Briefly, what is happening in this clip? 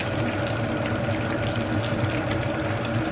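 Coconut-milk seafood stew simmering in a pan on a hob, a steady bubbling with a low hum underneath.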